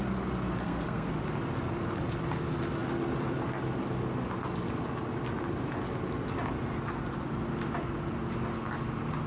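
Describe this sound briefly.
ZF Innovation Truck, a 25.25 m truck-and-trailer combination, running as it manoeuvres slowly.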